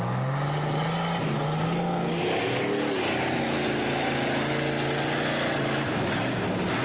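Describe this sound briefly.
Mud truck engine revving hard in repeated rises and falls as the oversized tyres churn through deep mud and water.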